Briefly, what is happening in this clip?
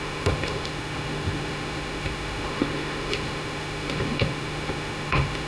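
Brady Safekey lockout padlock being picked.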